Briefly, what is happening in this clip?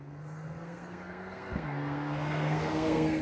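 Mercedes-AMG GLE 53's turbocharged inline-six accelerating hard through the gears, with three quick upshifts that each drop the exhaust note's pitch.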